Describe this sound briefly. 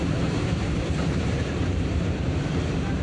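Steady running noise inside a moving New York City 7-train subway car: wheels on the track and the car's own rattle, with a few faint clicks.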